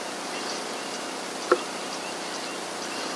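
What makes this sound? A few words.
insects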